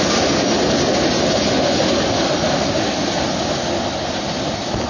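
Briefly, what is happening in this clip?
Freight train tank cars rolling past close by.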